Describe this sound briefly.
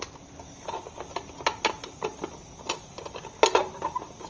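Irregular clinks, knocks and rattles of a metal mess tin and its wire handle being handled, set down on a wooden table and laid on its side.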